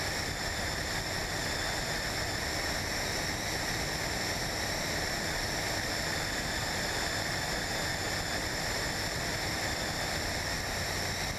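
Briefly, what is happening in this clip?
Flight Design CTSW light aircraft's engine and propeller running steadily in flight, under a heavy rush of airflow over the outside-mounted microphone.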